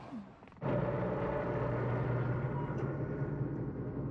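Truck engine running steadily, cutting in abruptly about a second in.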